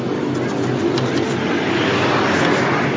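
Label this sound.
radiator fins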